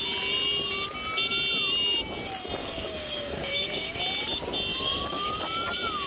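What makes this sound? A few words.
siren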